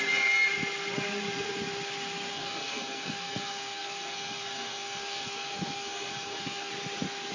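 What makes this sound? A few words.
CNC router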